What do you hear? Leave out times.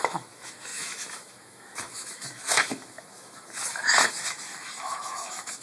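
Paper rustling and scraping from a coloring book being handled, with a few sharp knocks.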